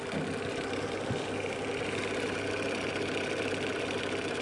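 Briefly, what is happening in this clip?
Prinz Magnon Super 8 film projector running, its motor and film-transport mechanism making a steady mechanical clatter with a few sharp clicks.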